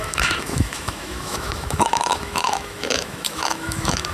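Crisp crunching bites into a hard, brittle white item, followed by crunchy chewing. The sharpest bite comes about half a second in, and a quick run of crackling bites follows around two seconds in.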